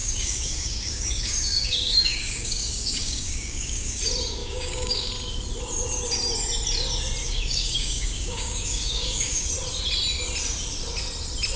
Montigny-le-Tilleul, Belgique - Birds in the forest
Lot of juvenile Great Tit, anxious Great Spotted Woodpecker (tip... tip... tip...), Common Chaffinch.
3 June 2018, 08:30